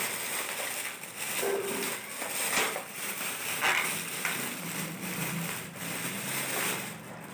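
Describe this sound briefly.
Plastic bag wrapping crinkling and rustling as small speakers are unwrapped by hand, with irregular knocks and clicks as the speakers are handled and set down.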